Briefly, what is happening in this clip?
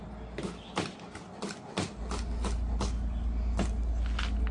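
Irregular knocks and clatter of food preparation, a knife and utensils striking a cutting board and cookware, about a dozen sharp hits spread unevenly, over a low steady rumble.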